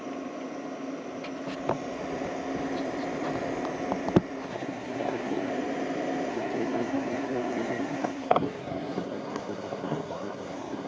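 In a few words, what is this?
fan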